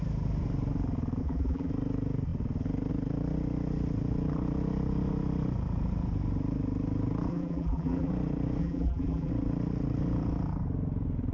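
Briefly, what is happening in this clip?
Dirt bike engine running under load on a trail, its revs rising and falling over and over with the throttle and gear changes.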